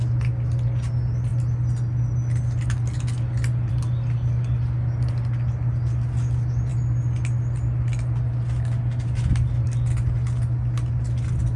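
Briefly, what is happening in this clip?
Cats chewing wet food from plates: many small, irregular clicks and smacks over a steady low hum.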